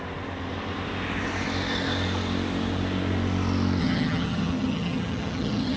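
A Boeing 737-800 airliner's twin CFM56 jet engines at takeoff power as it lifts off and climbs away. The noise grows louder to a peak about three and a half seconds in, then eases a little: a steady low drone under a rushing hiss that slides down in pitch. There is a brief click near the end.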